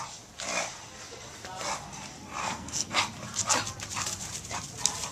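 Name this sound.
dog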